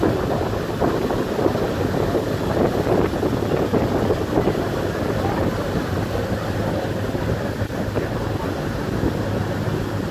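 Wind buffeting the microphone on an open ferry deck, over the steady low hum of the ship's engine and the wash of water along the hull.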